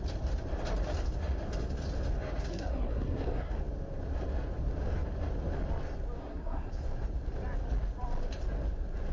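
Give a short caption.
Rally car engine revving hard, rising and falling through gear changes, heard from inside the cabin over a heavy rumble of tyres on loose gravel.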